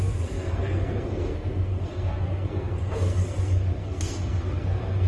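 Steady low hum, with two short, hissing exhalations about two and a half and three and a half seconds in from a lifter working a loaded barbell in the front rack.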